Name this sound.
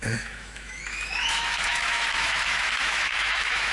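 crowd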